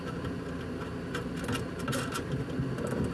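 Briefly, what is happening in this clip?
Small irregular metallic clicks and ticks of a lock washer and nut being fitted by hand onto the bolt that holds a power cowl vent actuator, over a steady low hum.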